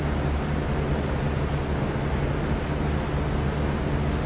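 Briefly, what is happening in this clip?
Electric fan running steadily: a constant whoosh of moving air with a low, even hum beneath it and no change in speed.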